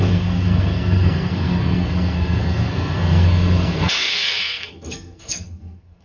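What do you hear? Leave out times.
A steady low engine drone, like a vehicle or machine idling.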